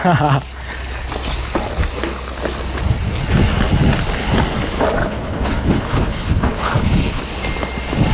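Mountain bike riding a dirt forest trail: tyres rolling over packed dirt and dry leaves, with a steady stream of small rattles and knocks from the bike as it goes over bumps.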